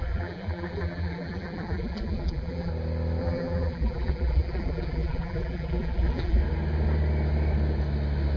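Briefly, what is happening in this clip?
Air-cooled 2.0-litre Porsche 914 flat-four with dual Weber carburettors, driving a Ritter VW buggy and heard from a distance as it approaches. Its note rises and falls as it drives, and it gets gradually louder.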